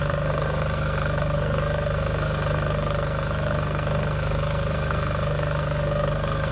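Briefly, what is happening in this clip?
Yanmar YDG5500E diesel generator with a single-cylinder Yanmar L100 engine running steadily with a hard knocking note.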